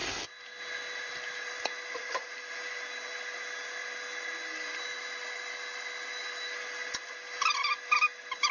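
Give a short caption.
AC TIG welding arc on a thick aluminium Yamaha F80 outboard cylinder head.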